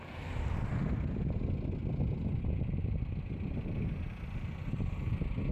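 Tractor engine running steadily, with some irregular rattling.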